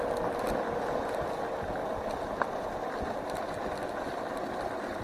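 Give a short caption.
Electric scooter on the move: steady tyre and road noise with a faint motor whine that drifts up and down with speed. Occasional short knocks and rattles come from the frame going over bumps.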